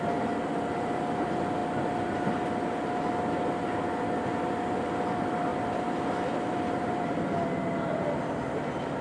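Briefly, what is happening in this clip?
Railcar running along the line, heard from inside the passenger cabin.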